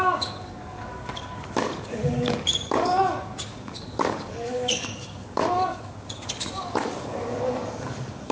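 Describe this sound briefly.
A tennis rally on a hard court.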